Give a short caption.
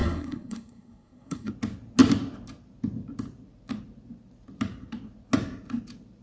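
Screwdriver working the screw terminals of a small contactor as a wire is fitted and clamped: irregular clicks and light knocks of the blade, screws and plastic housing.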